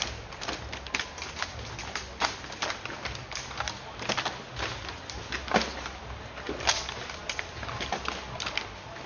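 Empty plastic PET bottles clattering and crackling as they are handled and packed into wire cages: an irregular run of sharp clicks and knocks.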